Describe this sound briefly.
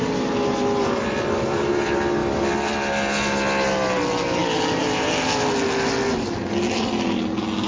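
Several supercharged 6-litre race boat engines running flat out as the boats pass at speed, their overlapping notes dropping in pitch as each boat goes by.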